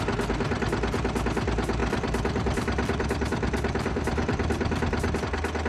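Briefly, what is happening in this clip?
Single-cylinder Kubota ZT120 diesel engines of two-wheel walking tractors running, several at once, with a rapid, even knocking beat.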